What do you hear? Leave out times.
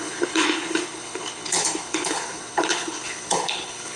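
Light metal clicks and taps of a spacer being handled and slid onto the Porsche 356 crankshaft's gear end.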